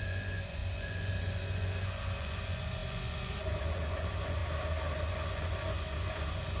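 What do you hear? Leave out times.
Tormach 440 CNC mill spindle driving a 6 mm end mill through an aluminium plate, opening holes to size.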